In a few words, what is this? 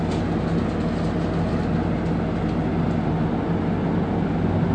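bus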